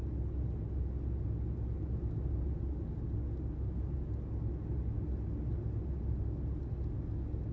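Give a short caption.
Steady low rumble of a car driving on a snow-covered highway, heard from inside the cabin: tyre and road noise with engine hum.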